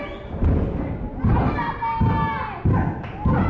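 Wrestlers' bodies hitting the ring mat: several heavy thuds in quick succession from about half a second in.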